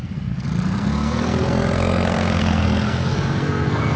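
Small youth ATV's engine running under light throttle, its pitch rising and falling back about the middle.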